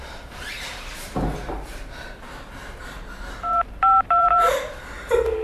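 Phone keypad tones: three quick two-note beeps as a number is dialled, then a steady tone on the line about a second later.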